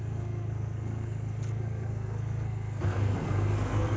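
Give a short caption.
Side-by-side utility vehicle's engine running steadily with a low hum as it drives across a pasture.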